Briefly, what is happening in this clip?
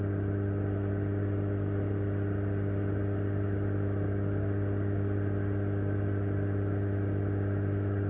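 Steady low electric hum of aquarium pump equipment heard underwater, with evenly spaced higher overtones, over the hiss of air bubbles rising in the tank.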